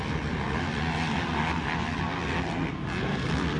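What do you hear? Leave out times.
Several racing ATV engines revving hard, their pitch rising and falling with throttle and gear changes.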